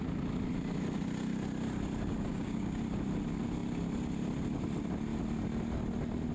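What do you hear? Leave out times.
Racing kart engine running hard at high revs, heard close up from the driver's seat.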